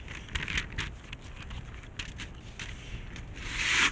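Cardboard box being handled and opened: scattered light rustles and clicks, then a louder scraping rustle of the cardboard flap a little before the end.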